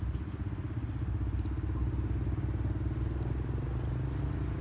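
An engine idling steadily with an even low hum, with a few light clinks of chopsticks and spoons against noodle bowls.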